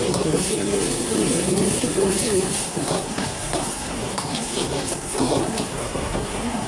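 Sayur manis leaves and egg sizzling in a wok as a metal ladle stirs them, with sharp scrapes and clinks of the ladle against the wok every second or so.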